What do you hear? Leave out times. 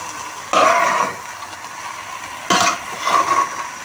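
A spatula stirring chicken pieces through thick masala gravy in a pan.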